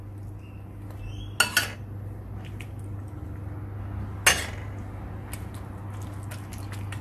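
Metal spoon clinking against a metal baking pan as melted butter is spooned over layered dough: two quick clinks a little under two seconds in and a sharper one past four seconds, then faint light taps. A steady low hum runs underneath.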